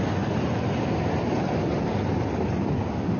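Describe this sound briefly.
Steady city street noise: the hum of traffic on a busy multi-lane road.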